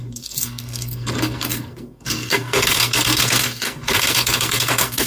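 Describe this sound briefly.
Quarters clattering in a coin pusher machine.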